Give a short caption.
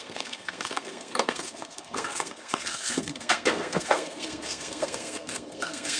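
A cardboard shipping box being cut open with a utility knife and handled: the blade scraping through the packing tape, with cardboard scraping, rustling and knocking in short irregular clicks.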